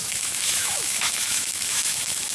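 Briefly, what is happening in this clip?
Scallops in their shells sizzling on a wire grill grate over an open wood fire, with the fire crackling and popping now and then.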